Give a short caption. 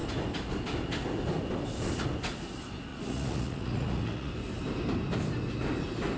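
Ten-car Bombardier R142 subway train pulling out of the station.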